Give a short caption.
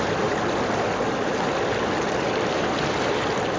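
Steady rush of moving water, an even wash of sound without a break.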